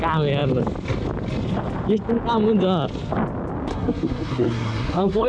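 A singing voice with wavering, drawn-out notes, heard over wind rushing on the microphone during a motorcycle ride.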